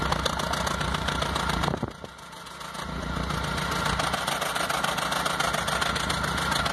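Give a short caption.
Exhaust of a 2006 Stratus with a 2.0 engine idling at the tailpipe, popping and uneven rather than an even note: the sign of a misfiring cylinder.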